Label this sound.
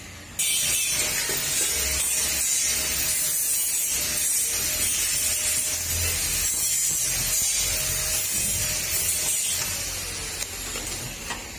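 chop saw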